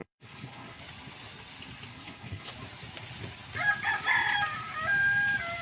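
A rooster crowing once, a long stepped call starting about three and a half seconds in, over steady background noise.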